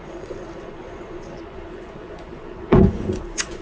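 A glass mug set down on a desk about three seconds in: one heavy thump, then a lighter click a moment later, after a few seconds of quiet room tone.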